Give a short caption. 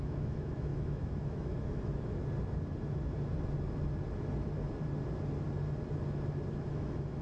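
Steady flight-deck noise of an Airbus A220 in its initial climb after takeoff: a constant rush of airflow and engine noise with a steady low hum underneath.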